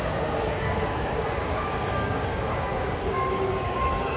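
Steady rumble and hum of JR East E231- and E233-series electric commuter trains standing at the platform, with faint steady whines from their electrical equipment that come in during the second half.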